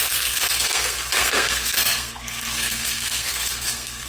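Clear plastic crackling and clicking as it is handled, with the sharpest clicks in the first two seconds and quieter handling after.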